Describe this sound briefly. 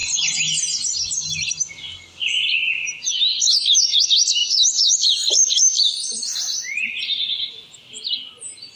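Indigo bunting singing.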